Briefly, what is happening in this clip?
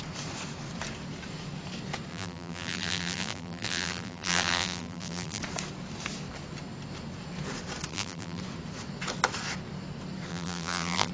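Sheets of cardstock in a paper pad being turned over and slid against one another, in short irregular rustles with a few sharp light taps. A faint steady low hum runs underneath.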